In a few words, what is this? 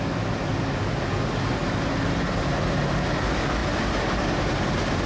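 diesel locomotive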